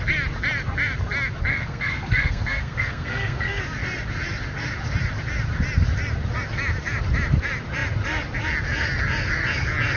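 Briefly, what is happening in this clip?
A large flock of domestic ducks quacking, many calls overlapping.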